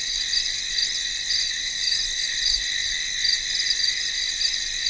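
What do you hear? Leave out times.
Crickets chirring steadily as a night ambience.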